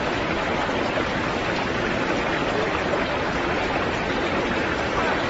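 Steady outdoor rushing noise with no distinct events, even in level throughout.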